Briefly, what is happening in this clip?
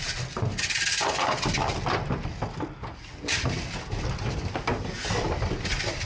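Metal gates, latch and chain banging and clanking inside an aluminium cattle trailer, with cattle moving about on the trailer floor. A run of irregular knocks and bangs.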